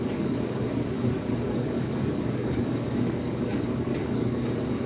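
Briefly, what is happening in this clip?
Late-1970s Maytag A806 top-load washer running steadily, its motor humming as it agitates a large load of sheets.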